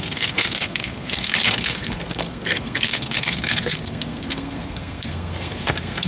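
Clear plastic snack wrapper crinkling in irregular bursts as it is handled and pulled open by hand, followed by a few single sharp clicks near the end.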